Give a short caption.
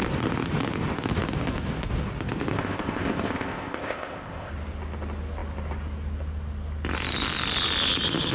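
Fireworks finale.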